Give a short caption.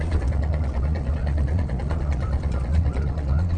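An engine idling steadily with a low rumble, under the voices of people nearby.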